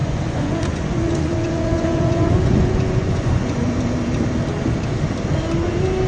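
Steady road and engine rumble heard from inside a moving car's cabin on a snow-packed road, with a few faint held tones over it.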